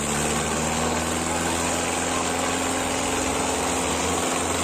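Mahindra tractor's diesel engine running hard under heavy pulling load. Its note rises slightly at the start, then holds steady.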